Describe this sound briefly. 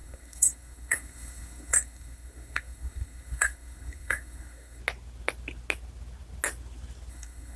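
A series of about nine sharp, light plastic clicks and taps, irregularly spaced, from a Barbie doll and a small pink toy nail-polish pen being handled.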